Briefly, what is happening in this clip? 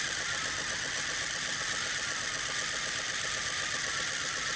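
Brass Hero's steam engine (aeolipile) spinning on steam jetting from its bent copper pipes: a steady hiss of escaping steam with a wavering high tone over it and a fast, even pulsing beneath.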